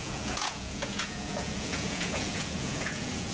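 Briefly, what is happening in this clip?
Restaurant kitchen at work: scattered clinks and knocks of dishes, pans and utensils over food sizzling in pans on a gas range, with a steady low hum underneath.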